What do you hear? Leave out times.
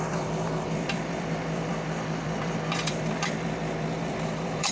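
A steady machine hum runs throughout, with scattered light clicks and taps as concrete anchors are handled and fitted through the mounting holes of a stainless steel dog waterer.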